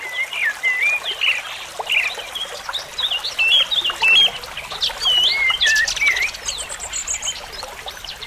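Songbirds chirping and whistling, many short rising and falling notes over a soft background hiss, fading in at the start, with a quick high trill about three-quarters of the way through.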